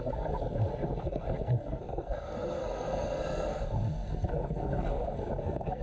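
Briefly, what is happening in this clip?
Scuba diver breathing through a regulator underwater.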